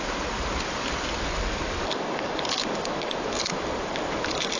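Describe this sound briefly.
Mountain stream rushing steadily, with scattered short clicks and crunches on top.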